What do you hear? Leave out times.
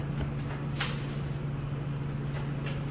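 Steady low hum of shop equipment, with a few sharp clicks and taps from metal tongs and a paperboard donut box as mochi donuts are packed.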